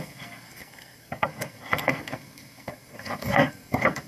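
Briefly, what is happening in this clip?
Pink putty in a plastic cup being pressed and poked with fingers, giving a string of short squelches.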